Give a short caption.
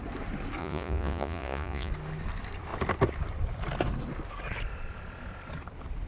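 Wind rumbling on the microphone.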